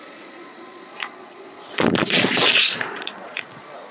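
A gymnast doing a backward roll on a foam floor mat: a sudden thud about two seconds in, then a brief rustling scuff of body and clothing on the mat. A few scattered sharp claps begin near the end.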